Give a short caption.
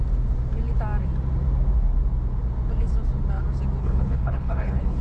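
Inside a car cruising on a highway.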